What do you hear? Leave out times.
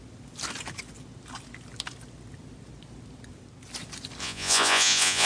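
Glossy, clicky clear slime (Elmer's Retro Pop) being handled.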